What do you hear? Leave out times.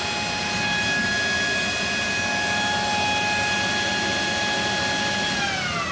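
Urschel Model E Translicer slicer running at speed, its cutting head and feed belts giving a steady whine.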